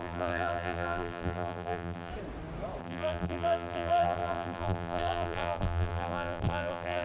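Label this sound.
football players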